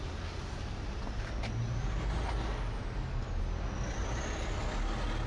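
Low rumble of a heavy road vehicle's engine that grows louder, with a thin high squeal wavering in pitch from about one and a half to four and a half seconds in.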